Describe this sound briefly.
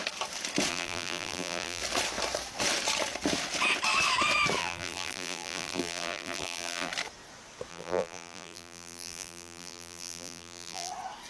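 Hands tossing and squeezing a salad of grated carrot, onion and herbs in a large metal basin: dense, crackly rustling in long spells.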